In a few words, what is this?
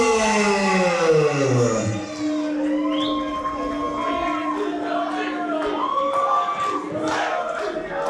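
announcer voice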